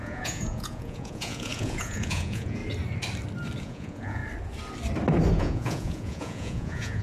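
Sledgehammer striking a concrete-block wall during demolition: two heavy blows about two seconds apart in the second half, with lighter knocks before them.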